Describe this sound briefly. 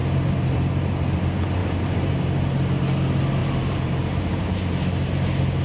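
Steady rain falling on wet pavement, under a loud, steady low mechanical hum that does not change.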